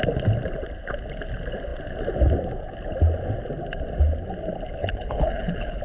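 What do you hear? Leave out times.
Muffled sloshing and gurgling of water around a submerged action camera during snorkeling, in irregular surges.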